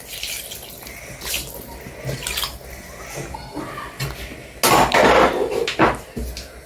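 Water poured from a jug into a pot of thick soup. It is faint at first, then about five seconds in there is a louder rush of pouring and splashing that lasts about a second.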